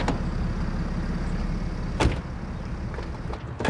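Car running with a low steady rumble, heard from inside the cabin, with a sharp click about two seconds in and another near the end.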